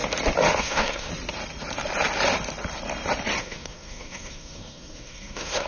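Roast chicken being handled, torn and cut with a knife on a banana leaf: irregular crinkling and tearing noises with the leaf rustling, quieter for a moment about four seconds in before picking up again near the end.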